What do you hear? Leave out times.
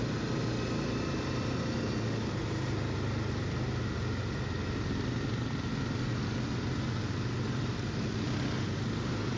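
Quad (ATV) engine running steadily while riding, with only slight rises and falls in pitch.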